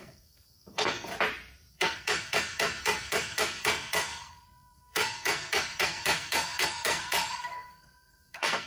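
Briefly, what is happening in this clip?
Pneumatic cut-off tool with a small abrasive wheel whining at full speed with a hiss of air, dipping briefly as it bites into a steel rivet head on the rake.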